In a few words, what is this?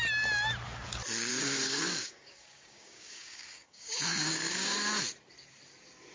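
snoring child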